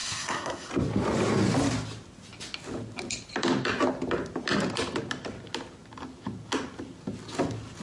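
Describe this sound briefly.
Hand-tool work on a metal blade guard: scattered clinks and knocks as bolts are fastened with a screwdriver and wrench and the guard is handled.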